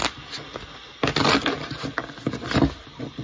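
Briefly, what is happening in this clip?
A deck of tarot cards being shuffled by hand, in several short bursts.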